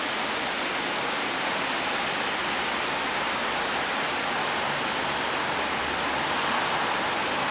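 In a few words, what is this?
rain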